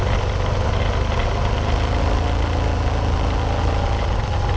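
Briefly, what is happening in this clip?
Honda 90 motorcycle's small single-cylinder four-stroke engine running under way at steady revs, its pitch holding nearly level with only slight rises and falls, over a constant low rumble.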